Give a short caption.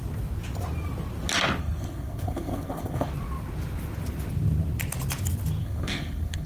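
Scattered light clicks and knocks of small screws, nuts and laser-cut wooden kit pieces being picked up and set down on a table during assembly, over a low steady hum. It starts after a moment of silence.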